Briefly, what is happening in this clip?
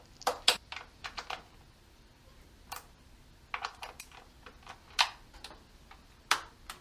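Socket ratchet on a long extension clicking in short, irregular runs while valve cover nuts are run down and tightened by hand.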